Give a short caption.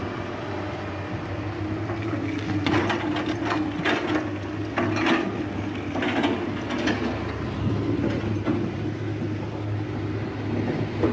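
Komatsu PC200 excavator's diesel engine running steadily under load as it digs.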